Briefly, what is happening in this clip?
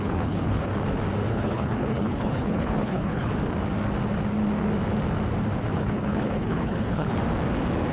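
Onboard sound of an E-flite Night Timber X electric RC plane in flight: the steady hum of its motor and propeller, with a low tone that wavers slightly, under loud wind rush on the camera's microphone.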